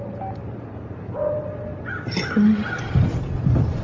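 A dog whining, a thin steady whine lasting under a second, then another for about a second, with some low knocks near the end.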